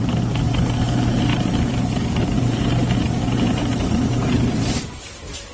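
Motor of a portable mini washing machine humming steadily as it runs, then stopping abruptly about four and a half seconds in.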